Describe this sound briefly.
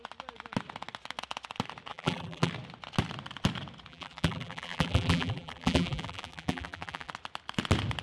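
A ground firecracker battery going off.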